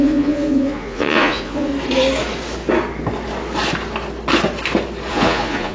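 Glass measuring cup knocking and clinking as it is dipped into a paper bag to scoop flour, with one sharp loud clink about half a second in and several lighter knocks after it.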